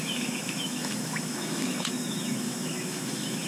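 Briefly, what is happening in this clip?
Steady low hum of pondside ambience with faint high chirps and a few sharp clicks.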